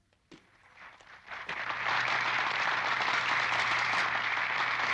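Crowd applause: a few scattered claps begin about half a second in and swell into steady, dense clapping by about two seconds.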